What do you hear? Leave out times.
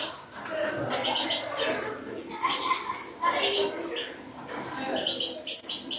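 Canary nestlings begging for food: faint, high, rapid chirps repeated in quick clusters.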